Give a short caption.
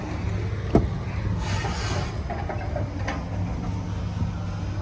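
Steady low hum of an idling truck engine.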